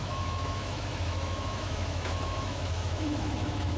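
Shuttle bus reversing alarm beeping three times, about a second apart, over the low, steady rumble of the bus engine, heard from inside the cabin.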